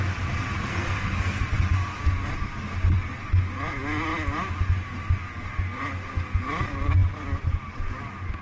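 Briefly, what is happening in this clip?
Dirt bike engine running hard at racing speed, its pitch rising and falling as the rider works the throttle and gears, with frequent sharp knocks and a rough low rumble over uneven ground.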